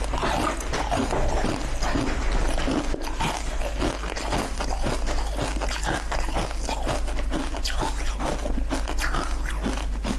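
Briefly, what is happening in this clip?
Close-miked mouth sounds of biting, sucking and chewing colourful spiral lollipops: a dense, irregular stream of crunches and sharp clicks, over a faint steady low hum.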